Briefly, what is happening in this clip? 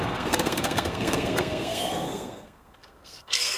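Radio-controlled car's electric 540 motor and drivetrain whining as the car runs over the tennis-court surface, the pitch rising and falling with the throttle.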